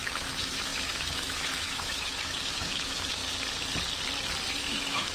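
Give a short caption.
Steak slices frying in very hot butter, about 300 degrees, on a ceramic plate: a dense, steady sizzle.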